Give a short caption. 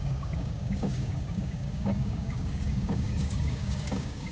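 Car engine running slowly, heard from inside the cabin, with rain on the car.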